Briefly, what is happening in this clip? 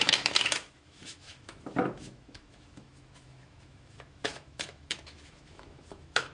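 A tarot deck being riffle-shuffled.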